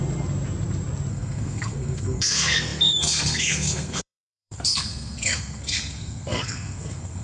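Monkeys screaming during a fight: loud shrill shrieks break out about two and a half seconds in, then continue as a string of short screams roughly twice a second after a brief dead gap. A steady high insect whine runs underneath.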